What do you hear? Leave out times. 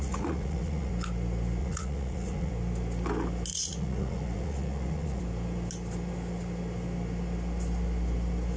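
Scattered small clicks and light taps of plastic and metal as a spinning reel is handled and wiped down with a cloth rag, over a steady low hum.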